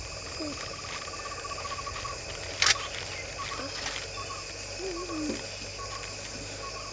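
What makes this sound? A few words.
insects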